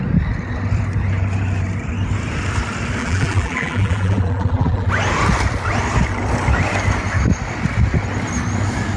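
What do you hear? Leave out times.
Radio-controlled trucks driving on gravel: the small electric motors and gears whine and the tyres rustle over the loose surface. A few sharp knocks stand out.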